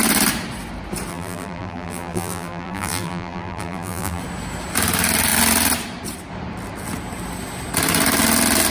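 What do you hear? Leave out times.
Cordless impact driver hammering on the bolts of a split power-wheelchair wheel rim.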